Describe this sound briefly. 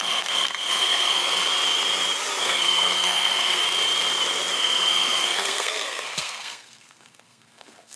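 Greenworks 24-volt 10-inch cordless chainsaw running flat out as it cuts through a roughly 6-inch tree branch, its electric motor and chain giving a steady high whine.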